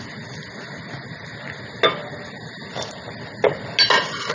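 A perforated metal spoon clinking against a saucepan and a glass bowl as blanched peas and squash are scooped out of the water: a handful of short, sharp clinks, the first about two seconds in and a quick cluster near the end.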